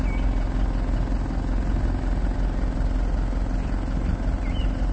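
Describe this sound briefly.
Truck-mounted aerial work platform (skylift) with its engine running steadily while the hydraulic boom lifts the basket.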